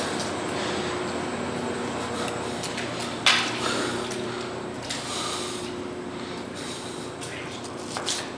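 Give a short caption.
A steady mechanical hum with an even wash of noise, broken by a couple of sharp knocks.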